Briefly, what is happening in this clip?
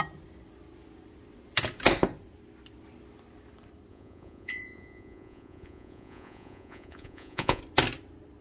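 Microwave oven door shut with a loud clunk.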